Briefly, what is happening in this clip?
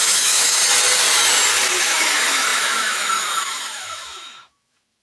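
Bosch GKS 190 circular saw motor and blade running free with no workpiece.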